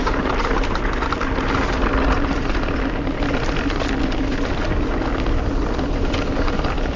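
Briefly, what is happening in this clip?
Mountain bike riding downhill at speed: wind rushing and rumbling over the camera microphone, with tyre noise and the odd knock as the bike runs over bumps.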